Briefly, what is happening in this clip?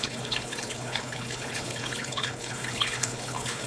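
Water circulated by a small bench pump running through tubing and splashing and dripping into a plastic tub: a steady low hum under a constant patter of small drips.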